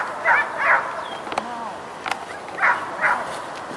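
Short harsh animal calls, three in quick succession and then two more near the end, with small birds chirping behind them.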